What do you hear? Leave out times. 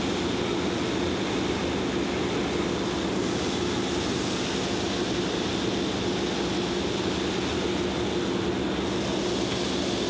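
KOKS Megavac 8000 vacuum truck running at full suction: a loud, steady rush of air and dry nickel ore being drawn into a corrugated suction hose, over the steady hum of the truck's vacuum machinery.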